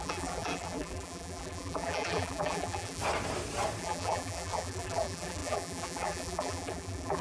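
A spoon stirring and scraping a thick barfi mixture around a kadhai, nearly done and coming away from the pan's sides. Faint short scrapes come a few times a second, with one louder scrape a little over one and a half seconds in.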